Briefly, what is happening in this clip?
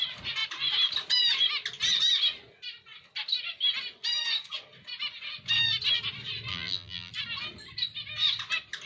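Zebra finches calling: a dense, rapid run of short chirps that overlap one another.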